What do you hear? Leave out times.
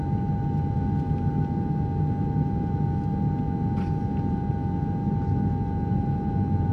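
Airliner cabin noise at cruise altitude: a steady low rumble with a constant high-pitched tone above it, unchanging throughout.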